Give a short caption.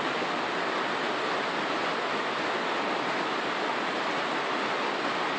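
Violent hailstorm: hailstones bigger than a one-franc coin pound the paved street and rooftops in a dense, steady rushing noise likened to a military jet passing overhead.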